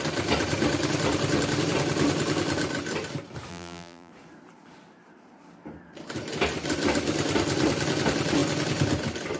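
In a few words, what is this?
sewing machine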